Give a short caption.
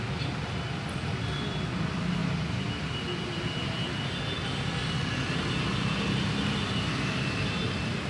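Dense street traffic, mostly motor scooters and cars passing close by with their engines running in a steady low rumble.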